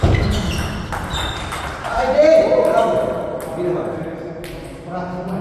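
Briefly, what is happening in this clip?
Table tennis ball clicking sharply off the paddles and the table in an irregular series of rallies, with a couple of heavy thuds.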